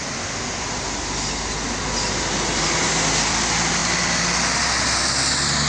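Mercedes-Benz high-deck coach's diesel engine and tyres as the coach drives slowly past close by, growing steadily louder. A steady engine hum comes in about halfway and is strongest near the end, as the rear of the coach goes by.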